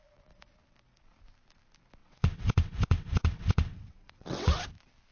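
A quick run of about ten sharp rasping clicks, then a short hissing swipe, and two more clicks near the end.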